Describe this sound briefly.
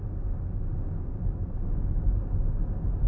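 Car driving, with steady low road and engine rumble throughout.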